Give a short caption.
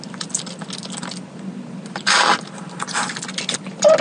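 Close-miked eating sounds: chewing and biting on melted cheese and tteokbokki, with small clicks throughout over a low steady hum.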